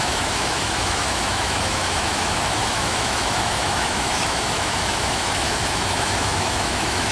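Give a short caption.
Small garden waterfall pouring over a rock ledge into a pond: a steady, even rush of falling water.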